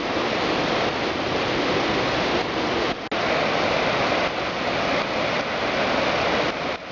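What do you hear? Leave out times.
Brown floodwater rushing steadily over a flooded road and against a guardrail, a loud, even rushing.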